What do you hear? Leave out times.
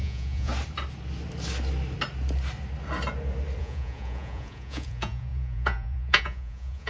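Metal tire spoons and a screwdriver clinking, knocking and scraping against a steel wheel rim as a tire bead is pried over it, in irregular clanks over a steady low hum.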